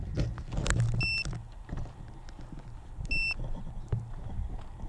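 A small piezo buzzer on an FPV quadcopter gives two short high beeps about two seconds apart, a beacon-style signal from a landed, disarmed quad. Around the beeps are close rustling and knocks as the drone is handled.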